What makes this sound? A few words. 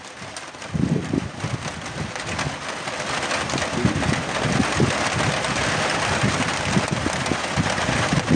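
rain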